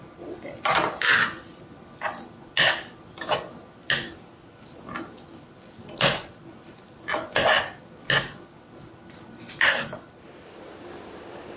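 A slotted spatula knocking and scraping against a metal saucepan as noodles are mixed in it, in about a dozen irregular clacks that stop near the end.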